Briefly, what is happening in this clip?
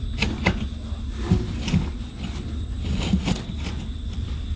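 Newborn puppies suckling at their mother.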